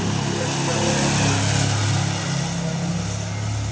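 Small motor scooter engine passing close by, running steadily. It is loudest about one and a half seconds in and fades near the end.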